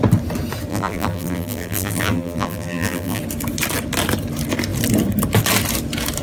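Clear plastic wrap being torn and peeled off a small cardboard product box, with a run of irregular crinkles, clicks and taps of fingers on the box.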